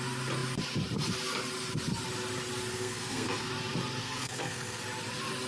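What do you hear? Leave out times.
Plastic crates being carried and set down on a concrete floor, giving short hollow knocks at irregular intervals.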